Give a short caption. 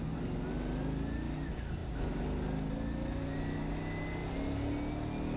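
Nissan S13 drift car's engine heard from inside the cabin, revving up and down repeatedly as the car accelerates and shifts.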